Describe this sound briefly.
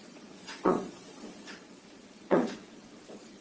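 Handling noise.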